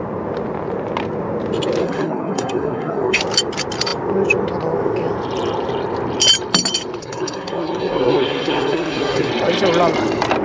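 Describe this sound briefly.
A flameless self-heating pack reacting with water in its container: a steady bubbling hiss that grows gradually louder. Scattered clicks and clatters of a plastic food container being handled run through it.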